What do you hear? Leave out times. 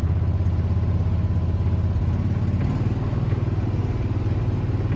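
Engine of a Gator utility vehicle running steadily, heard from on board as it tows a rider on a snowboard by rope.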